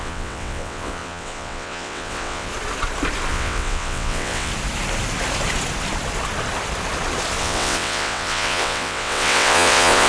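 Wind buffeting the microphone over water washing past a catamaran's hulls as it sails in, with no engine running; the rushing hiss swells near the end.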